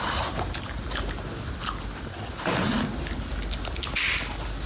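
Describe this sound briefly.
Boston terrier biting and gnawing at a hard dried chew held in a hand: scattered, irregular crunching bites.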